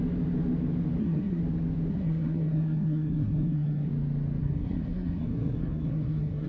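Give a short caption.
Cammed 1996 Mustang GT's 4.6-litre V8 running through long-tube headers, a catless off-road H-pipe and Borla Stinger mufflers, heard from inside the cabin. It pulls hard through the gears.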